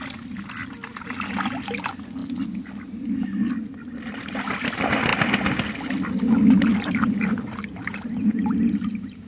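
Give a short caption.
Water running and trickling.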